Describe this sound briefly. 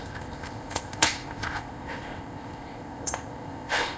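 Gray slime being squeezed and poked by hand, giving a few short sticky pops and clicks.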